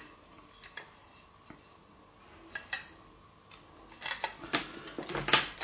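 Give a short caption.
Clicks and light clatter of hard plastic shaver parts being handled: the gear housing and motor unit knock and tap together in the hands.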